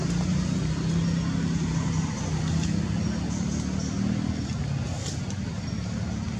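Low, steady engine drone of a motor vehicle over constant outdoor background noise; the hum fades out about four and a half seconds in.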